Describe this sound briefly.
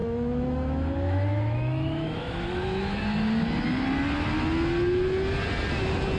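Inline-four 600 cc sport bike engine pulling away from low revs and accelerating hard.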